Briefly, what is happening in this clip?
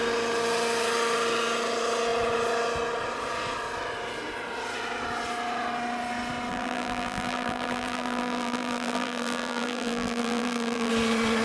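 Radio-controlled scale model Eurocopter EC-120B helicopter in flight.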